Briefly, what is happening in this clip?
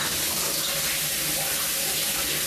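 Kitchen tap running steadily into the sink as hands are rinsed under it; the water comes on a moment in.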